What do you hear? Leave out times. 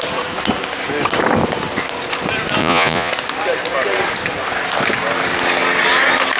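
Skateboard wheels rolling on concrete, with a few sharp clacks of the board hitting the ground.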